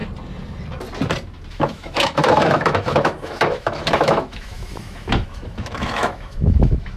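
Knocks and clatter of a small wooden cabinet door and a plastic dustpan and brush being taken out and handled, busiest from about two to four and a half seconds in.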